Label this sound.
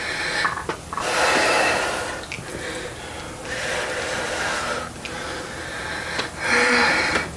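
breathing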